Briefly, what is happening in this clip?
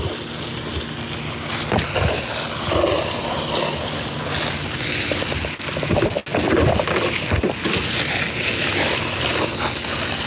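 Garden hose spraying water onto potted plants, a steady hiss and patter of water on leaves and soil. A few brief knocks cut in.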